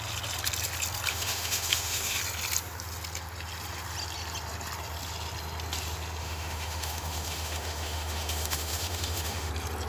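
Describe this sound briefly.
Water from a garden hose pouring into freshly dug planting holes around banana seedlings.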